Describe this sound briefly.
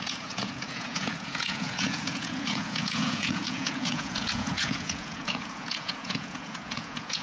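Roller ski wheels rolling on wet asphalt with a steady low rumble, and ski pole tips clicking sharply on the pavement with each pole plant.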